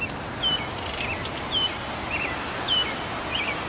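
A songbird singing short chirps, about two a second, alternating a falling note and a quick wavering note, over a steady background hiss.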